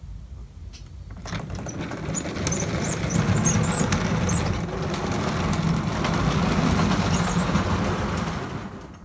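HO-scale model train, a Lima SNCF BB 9291 locomotive hauling Jouef and Lima coaches, running on the layout track: a steady rolling rumble of wheels and motor with scattered clicks. It grows louder about one and a half seconds in and fades out near the end.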